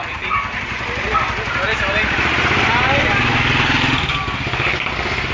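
A motorcycle engine running close by, growing louder about halfway through and easing off near the end, under people talking.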